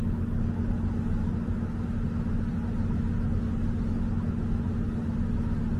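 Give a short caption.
Ferry's engines running steadily, heard on board as a constant low hum with no change in pitch or level.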